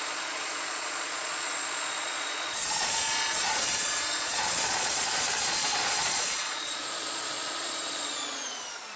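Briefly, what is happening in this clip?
Evolution Rage 5-S table saw running at speed.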